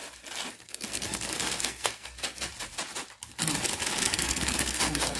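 Plastic snack bag of batata palha (shoestring potato sticks) crinkling as it is handled and shaken over a hot dog, with rapid crackly clicks of the dry sticks being poured out. The crackling stops briefly about three seconds in, then starts again.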